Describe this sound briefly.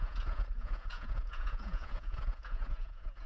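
Heavy low rumble of a body-worn action camera's microphone being jostled as a person swings hand over hand along metal monkey bars, with a few sharp knocks as hands catch the bars.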